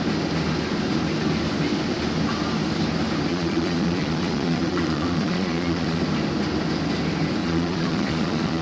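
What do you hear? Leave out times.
PAZ-32053 bus heard from inside the cabin, its engine and road noise running steadily while it drives.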